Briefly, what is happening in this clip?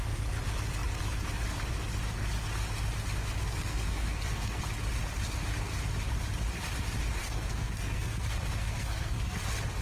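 Steady low drone of a motorboat's engine, heard from aboard while underway, with a hiss of wind and rushing water over it.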